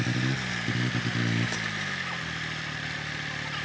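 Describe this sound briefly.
Fordson Dexta tractor engine running under load while pulling a plough through the soil.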